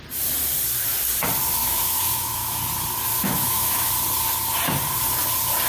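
Airbrush compressor running with a steady hiss and low hum, and a faint steady whine that sets in about one and a half seconds in. A few light knocks as paint bottles are handled on the table.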